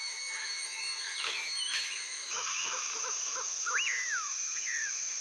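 Evening wetland ambience: a steady, high-pitched insect drone that grows louder about two seconds in, with scattered bird calls, among them a whistle that rises and falls about three and a half seconds in.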